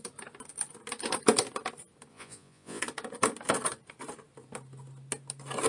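Clear plastic blister packaging being handled and flexed, crackling and clicking irregularly, with one louder crack near the end.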